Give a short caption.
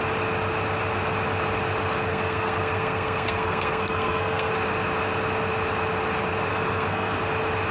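Steady drone of running machinery, a fan-like rush with a constant mid-pitched hum and a fainter high whine, unchanging throughout.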